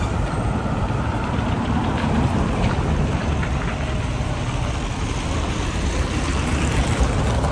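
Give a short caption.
City street traffic: cars driving past in a steady stream, with a steady low rumble.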